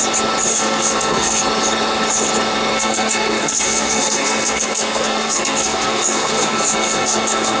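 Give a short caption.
Electric stand mixer running steadily as it whips egg whites and sugar.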